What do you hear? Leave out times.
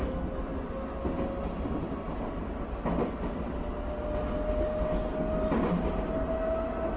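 Tokyo Metro 8000 series armature-chopper train running, heard from inside the car: a low rumble under a whine that rises slowly in pitch, with a few clacks from the wheels over rail joints.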